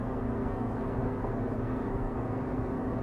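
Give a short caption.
Fiat Uno Economy cruising at highway speed, heard inside the cabin: a steady engine drone over tyre and road noise.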